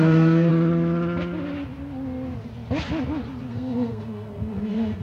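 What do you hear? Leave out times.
Rally car engine at full throttle, revs climbing and dropping repeatedly through gear changes and lifts.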